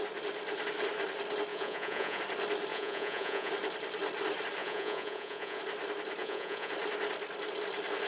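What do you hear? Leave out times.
Benchtop drill press running with a grinding stone in its chuck, fed down onto the muzzle of an air gun barrel to face and crown it.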